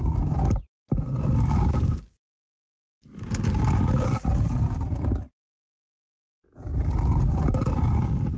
Sound effects > Other
Stone muted - Scraping with grass
Granular stone pushed onto a stone and grass surface. * No background noise. * No reverb nor echo. * Clean sound, close range. Recorded with Iphone or Thomann micro t.bone SC 420.